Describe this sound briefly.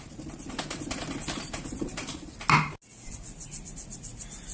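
Knife paring the rind off a ripe yellow cucumber: soft scraping strokes.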